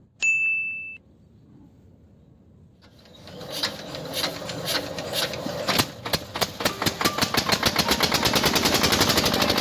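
A short ding about half a second in. Then, from about three seconds in, a small engine starting up: slow, uneven puffs that quicken into a fast, steady putter.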